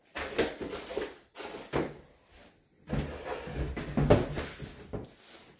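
Irregular knocks, bumps and scuffs of objects being handled and set down on a hard surface, with quiet gaps between them.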